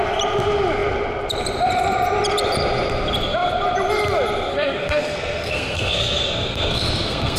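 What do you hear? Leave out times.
Basketballs bouncing on a hardwood gym floor during a game, with a run of sharp impacts, mixed with players' voices calling out, all echoing in a large gym.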